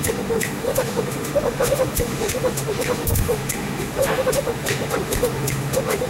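Close-miked mouth sounds: quick, wavering squeaky chirps made through pursed lips, imitating small creatures of nature, with scattered sharp clicks throughout.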